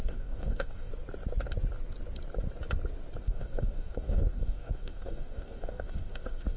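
Underwater sound picked up by a camera held below the surface: a muffled low rumble of moving water with many small crackling clicks throughout.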